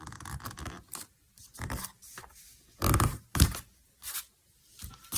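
Paper and card being handled: a series of short, irregular rustles and scrapes as a small piece of patterned paper is folded and pressed onto a card page, with two louder rustles a little past halfway.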